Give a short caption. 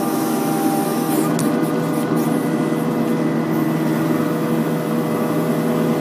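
Kubota mini excavator's diesel engine running steadily under hydraulic load as the bucket works.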